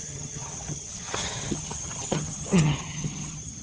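Steady high-pitched chirring of crickets and other night insects, with faint rustles and clicks as a freshly caught small snakehead is handled on the line. About three seconds in there is a short, louder low sound that falls in pitch.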